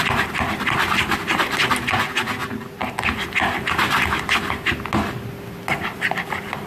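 Silicone spatula stirring an egg yolk and banana mixture in a small glass bowl: rapid scraping and clicking against the glass, pausing briefly a little under three seconds in, then sparser strokes that thin out near the end.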